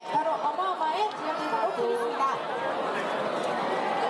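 Several voices chattering over one another, some of them high-pitched, at a steady level.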